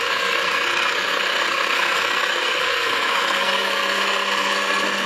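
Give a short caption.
Inalsa food processor motor running steadily with its citrus-press attachment, spinning the reamer cone as orange halves are pressed onto it.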